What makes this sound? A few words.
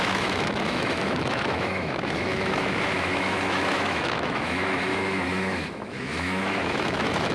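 boat engine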